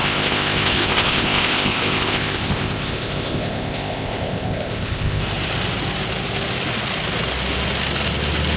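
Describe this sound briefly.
Torrential rain pelting a car's roof and windscreen, heard from inside the moving car.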